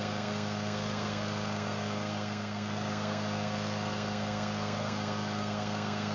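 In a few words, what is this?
lawn mower engine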